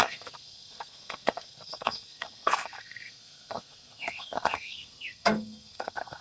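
Cardboard box of a cartridge oil filter being handled and its end flap opened: scattered light clicks and paper rustles.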